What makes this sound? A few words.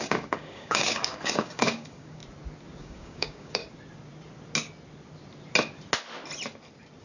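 probe and board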